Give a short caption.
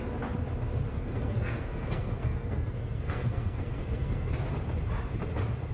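Freight train rolling past, a steady heavy rumble with the wagons' wheels clicking over the rail joints.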